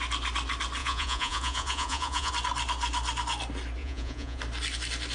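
Toothbrush scrubbing teeth with quick back-and-forth strokes, about five a second, over a steady low hum.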